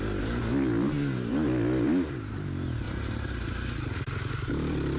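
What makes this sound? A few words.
dirt bike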